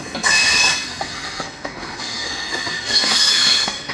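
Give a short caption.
Railroad tank cars and a caboose rolling past on steel rails, their wheels squealing in high, wavering tones, with scattered clicks from the wheels over the track.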